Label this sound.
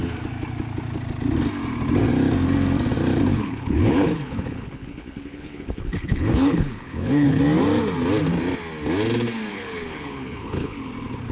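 dirt bike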